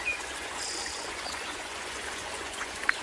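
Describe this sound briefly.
Shallow rocky creek trickling and babbling over stones, a steady water sound, with scattered short high chirps.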